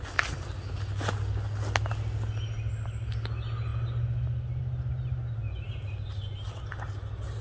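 Footsteps through grass and leaf litter on a forest trail: a few steps at first, then a quieter pause over a low steady rumble with a few faint bird chirps, and steps again near the end.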